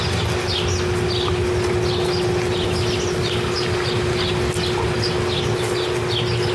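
A bird chirping over and over in short falling notes, a few a second, over a steady low hum, while a Borzoi puppy and an Ibizan Hound play and run on grass without barking.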